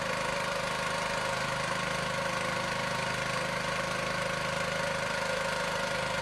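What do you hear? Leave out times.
The engine of a small outrigger river boat running steadily at cruising speed, a constant hum that keeps the same pitch throughout, with water rushing past the hull.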